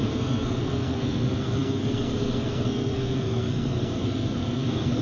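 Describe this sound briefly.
Steady rush of airflow inside a sailplane's closed cockpit.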